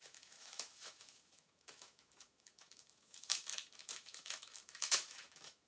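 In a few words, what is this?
packaging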